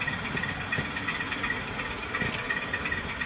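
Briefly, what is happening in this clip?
Model freight train running past on the layout.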